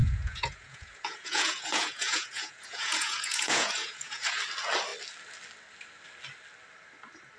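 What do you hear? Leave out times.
Black plastic courier bag crinkling and rustling in short, scattered crackles as it is cut and torn open by hand.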